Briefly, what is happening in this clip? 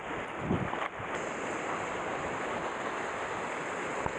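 Sea waves washing against a rocky shore.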